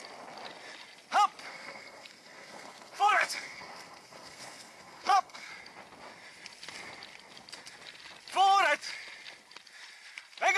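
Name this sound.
human voice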